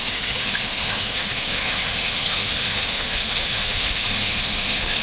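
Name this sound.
pond spillway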